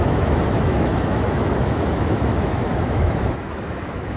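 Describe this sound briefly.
Ocean surf breaking on a rocky shore below, a steady rushing wash.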